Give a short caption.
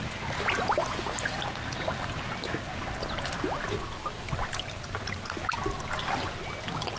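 Pond water trickling and splashing lightly: many small irregular drips and plops over a soft hiss.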